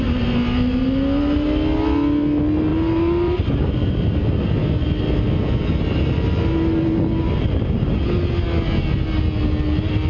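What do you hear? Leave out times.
Yamaha YZF-R6's inline-four engine at high revs, its note falling and rising as the bike brakes and accelerates through corners, under a heavy rush of wind.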